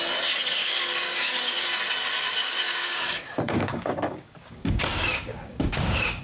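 DeWalt FlexVolt cordless track saw cutting a sheet of OSB sheathing along its track, a steady high whine that stops about three and a half seconds in. A few sharp knocks follow near the end.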